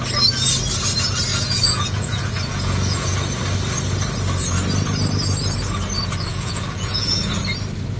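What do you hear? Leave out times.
Heavy diesel earthmoving machinery, a bulldozer with dump trucks working alongside, running steadily, the engine note swelling and shifting as it works.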